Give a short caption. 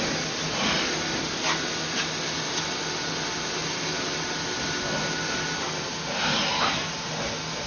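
Printer gantry driven by NEMA 23 stepper motors turning an Igus high-helix lead screw with a 50 mm lead: a steady mechanical hum with a few steady whine tones, and faint swishes now and then as the carriage moves.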